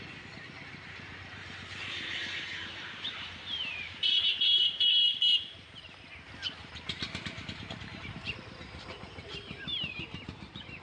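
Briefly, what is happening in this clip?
Roadside ambience with motor traffic running.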